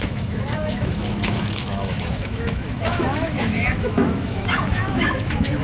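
Indistinct voices and calls from people around a baseball field, with a few short sharp knocks.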